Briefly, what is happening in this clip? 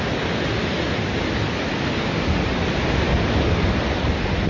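Rough sea surf breaking on the beach, a steady rush of waves mixed with wind rumbling on the microphone.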